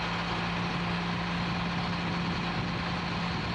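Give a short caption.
Diesel engine of an International medium-duty dump truck running as the truck pulls up.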